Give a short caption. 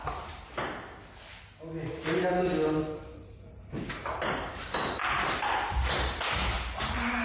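Table tennis ball clicking off paddles and the table in quick back-and-forth rallies.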